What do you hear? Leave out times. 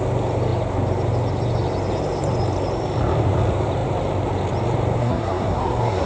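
Steady low rumble of a distant EN57AKD electric multiple unit approaching the station.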